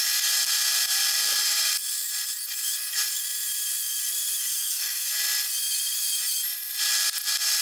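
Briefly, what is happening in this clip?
Bandsaw running with a steady high whine as it rips small logs into boards.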